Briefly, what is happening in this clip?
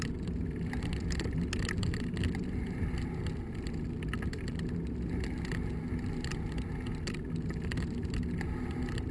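Steady wind rush on the microphone and road rumble from a bicycle rolling over cracked asphalt, with scattered small clicks and rattles.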